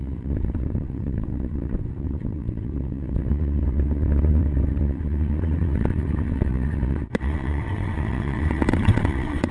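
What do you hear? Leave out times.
Vintage pickup truck driving, heard inside the cab.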